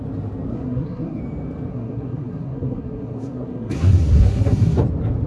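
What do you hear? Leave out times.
Cabin sound of a JR Kyushu 783 series limited express train coming to a stop.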